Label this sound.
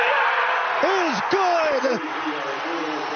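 crowd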